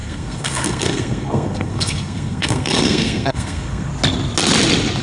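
A cricket ball being struck and knocking off hard surfaces in an indoor cricket arena: a few sharp single knocks, the loudest about three seconds in and two more over the next couple of seconds.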